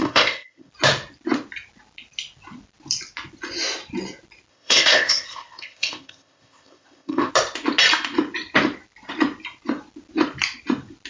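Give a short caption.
Close-up eating sounds.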